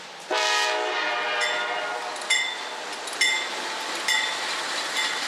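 CSX freight locomotive's air horn sounding one short toot about half a second in. The locomotives then run past at close range, with sharp clacks about once a second from the wheels passing over the track.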